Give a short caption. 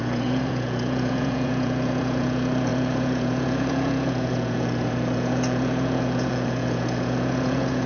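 Quad bike engine running at a steady cruise, heard faint and muffled through a helmet intercom camera's microphone.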